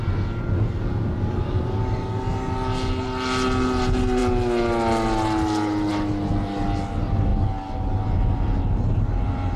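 Radio-controlled scale model of a Morane-Saulnier D-3801 fighter flying past, its propeller drone growing loudest about three and a half to five and a half seconds in, then dropping in pitch as it goes by and fades.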